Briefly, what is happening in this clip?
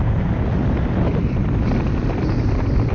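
Wind rushing over a GoPro's microphone during a fast downhill ski run at about 50 km/h, a steady low rumble, with the hiss of skis sliding on groomed snow.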